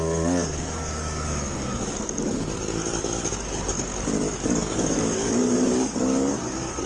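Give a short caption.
Yamaha dirt bike engine revving hard under way, its pitch climbing with each pull of the throttle and dropping back at each gear change or throttle-off, over and over.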